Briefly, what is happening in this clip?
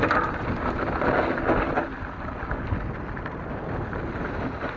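Santa Cruz Hightower mountain bike riding down a dry, rocky dirt trail: tyres crunching and rolling over gravel and stones, with sharp knocks and rattles from the bike as it hits bumps.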